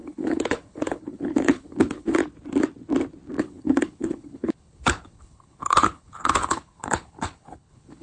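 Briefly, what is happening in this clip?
Dry block chalk being chewed close to the microphone.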